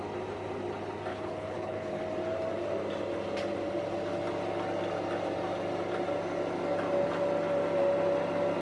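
Electric sewing machine's motor running steadily while winding thread onto the bobbin: a steady motor whine that grows a little louder toward the end.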